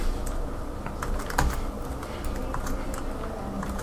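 Typing on a computer keyboard: a run of irregular keystroke clicks as code is entered.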